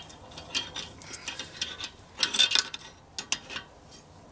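Ratchet wrench clicking in short, irregular strokes as it tightens the forcing screw of a three-jaw gear puller, pressing the upper control arm's ball joint out of its knuckle. A quick cluster of clicks comes about two and a half seconds in.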